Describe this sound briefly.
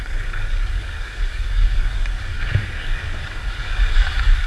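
Skis hissing and scraping over packed snow.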